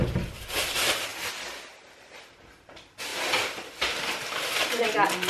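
Plastic grocery bag rustling and crinkling in two spells as items are rummaged out of it, after a single knock of something being set down just after the start. A voice starts near the end.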